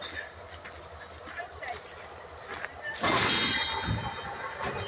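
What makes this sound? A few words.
freight train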